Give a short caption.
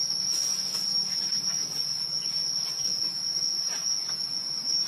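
Steady high-pitched drone of insects, one unbroken shrill tone.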